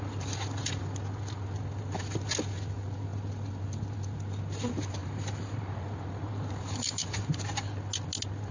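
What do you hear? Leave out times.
Irregular metallic clicks and clinks of a ratchet and fittings as the oil feed line's bolt is fitted and tightened on a turbocharger, over a steady low hum.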